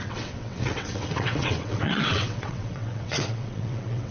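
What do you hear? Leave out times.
Shiba Inus play-wrestling: short, scattered dog vocal sounds and scuffling on bedding.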